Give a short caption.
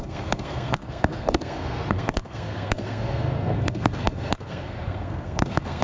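Aerial fireworks firing.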